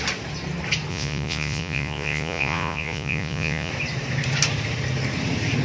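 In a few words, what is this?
bird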